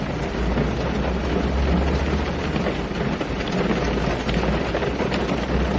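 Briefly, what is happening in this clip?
Steady rain falling, a continuous even hiss.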